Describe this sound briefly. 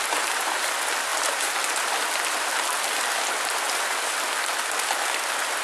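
Steady rain falling: an even hiss with scattered sharper drop ticks and no thunder.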